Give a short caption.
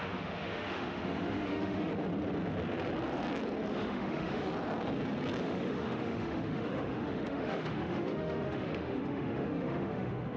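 Chengdu J-20 fighter's twin jet engines in afterburner as it climbs away: a loud, steady roar with a ragged crackle.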